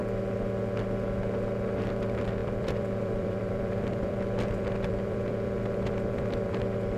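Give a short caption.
Light aircraft's engine and propeller droning steadily in level flight, one unchanging pitch, with wind rushing over the outside-mounted microphone.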